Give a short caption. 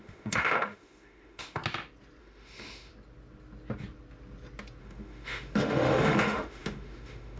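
Metal parts of a Mahlkönig E65 coffee grinder's motor and gear assembly being handled and set down on a wooden workbench: irregular clatter and knocks.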